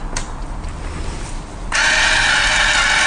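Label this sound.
pepper grinder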